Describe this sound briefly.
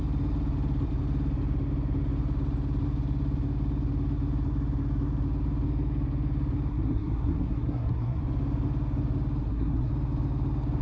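Ducati Monster 1100 EVO's air-cooled L-twin, fitted with a Termignoni exhaust, running steadily under way.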